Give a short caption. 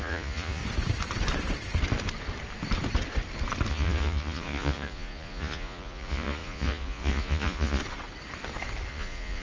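Mountain bike riding down a dirt trail: the bike rattles over the ground with many sharp clicks and knocks, over a constant low rumble.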